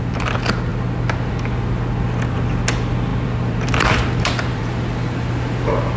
Sound effects > Objects / House appliances
cinema door closing opening sound
close, open